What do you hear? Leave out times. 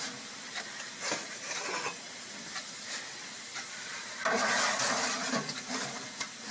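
Oven rack and baking pan clattering as risen bread dough is put into the oven.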